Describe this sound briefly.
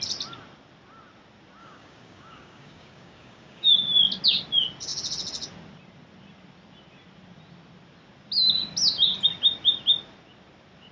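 Male blue-and-white flycatcher singing.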